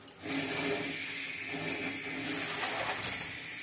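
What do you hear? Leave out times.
Hands mixing small fish with spices and oil in a stainless steel bowl: soft wet squelches and light clicks of fingers and fish against the metal.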